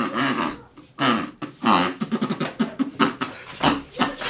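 Human beatboxing: a fast string of mouth-made drum hits and raspy scratch sounds, with a fist cupped at the lips.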